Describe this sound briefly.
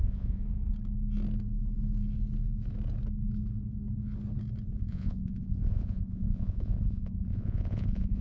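Running noise inside a Deutsche Bahn IC2 double-decker Intercity coach on the move.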